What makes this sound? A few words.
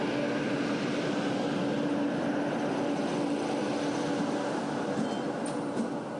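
train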